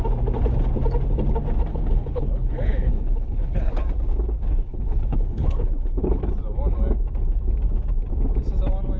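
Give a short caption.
Cabin noise of a moving 1994 Jeep Cherokee: a steady low drone of engine and road.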